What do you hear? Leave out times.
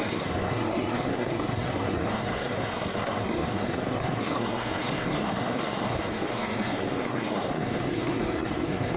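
Helicopter hovering close by: a steady, dense rotor and engine noise with a constant high-pitched whine.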